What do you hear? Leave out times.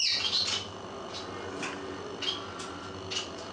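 A bird chirping.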